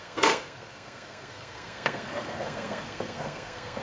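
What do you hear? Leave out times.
Crushed garlic and ground coriander sizzling in lamb tail fat in a small enamel frying pan: the ta'leya for molokhia.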